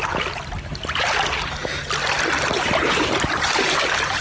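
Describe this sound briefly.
Water splashing and lapping around a swimmer in irregular swells, with a few small clicks.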